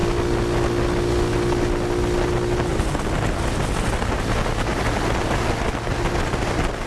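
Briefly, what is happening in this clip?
GY6-swapped Honda Ruckus scooter engine running at road speed under wind noise on the camera microphone.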